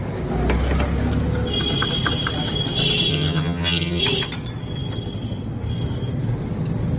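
Street traffic noise, with a low vehicle rumble about half a second in and several short, high-pitched tones.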